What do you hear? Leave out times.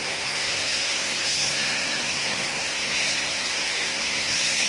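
Compressed-air paint spray gun hissing as it sprays.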